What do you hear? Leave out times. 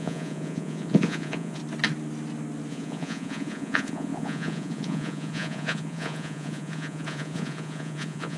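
Gloved hands rummaging among the wiring and fittings inside a RIB's console: scattered clicks, taps and knocks of plastic and metal parts being handled.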